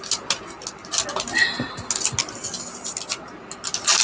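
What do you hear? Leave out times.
Clear plastic bag crinkling and crackling in the hands as washi tape is peeled off it.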